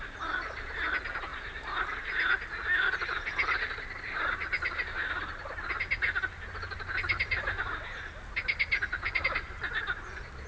Niévroz, Les Grenouilles du Lac des Pyes / Frogs at the Pyes lake. It was during the week without planes because of the volcano in Iceland. Frogs were soooo happy.
Niévroz, France, 17 April 2010, ~16:00